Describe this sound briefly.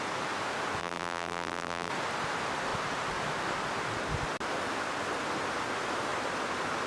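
Heavy rain pouring down steadily, a dense even hiss of rain falling on trees and ground.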